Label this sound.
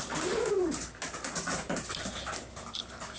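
pigeon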